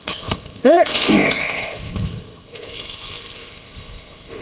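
A sharp click, then a loud, short shout that falls in pitch about half a second in, with a second click right after it; then steady rustling and rattling of kit as the wearer moves across grass.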